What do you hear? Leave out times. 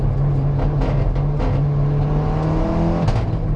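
Mitsubishi Lancer Evo V's turbocharged four-cylinder engine heard inside the cockpit at full rally pace. It repeatedly revs up and drops back at each gear change and lift, with frequent sharp cracks and knocks over the engine.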